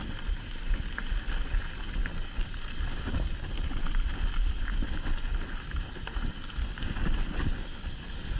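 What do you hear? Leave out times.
Mountain bike riding along a dirt trail: a steady rush of wind on the camera's microphone over the tyres rolling on dirt and leaf litter.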